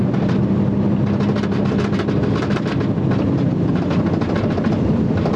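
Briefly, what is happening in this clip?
Mercedes-Benz Actros SLT heavy-haulage tractor heard from inside the cab while driving slowly: the diesel engine runs steadily with road noise.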